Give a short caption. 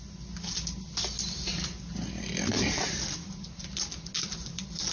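Packing tape and cardboard being pulled and torn apart by hand: an irregular run of sharp clicks, crackles and scrapes.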